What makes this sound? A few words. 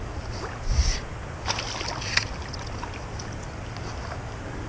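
fish splashing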